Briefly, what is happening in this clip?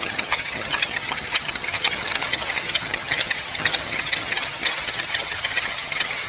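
Hockey sticks and skates of a group of young ice hockey players clattering on the ice: a dense, irregular run of sharp clicks and taps.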